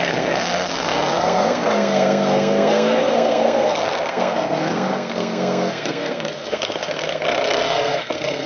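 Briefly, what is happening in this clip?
Rally car engines at full attack on a gravel stage.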